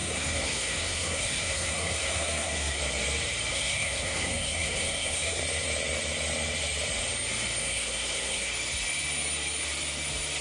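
Masonry power tool running steadily as it bores into a brick wall near the floor, with a thin high motor whine that drifts slowly upward.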